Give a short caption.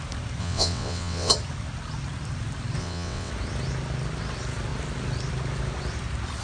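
Shallow stream trickling steadily, with a few short sharp clicks over it.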